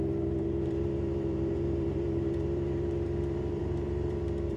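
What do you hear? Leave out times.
Vehicle engine running at low speed.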